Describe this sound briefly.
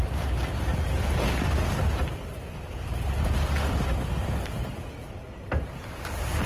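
Lexus GX470's 4.7-litre V8 engine pulling the stuck SUV through deep snow.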